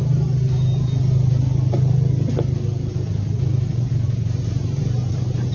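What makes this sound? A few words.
engine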